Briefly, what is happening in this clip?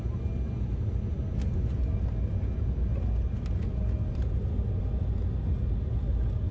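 Steady low rumble of engine and airflow noise heard inside the cabin of an Embraer E190 airliner during landing and the rollout down the runway.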